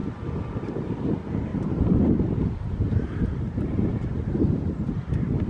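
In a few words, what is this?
wind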